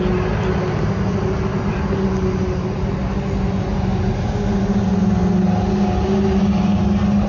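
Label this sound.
engine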